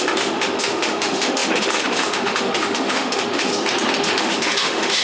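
Rapid, irregular metallic tapping and clinking from hand work on steel shovel heads, over a steady machine hum.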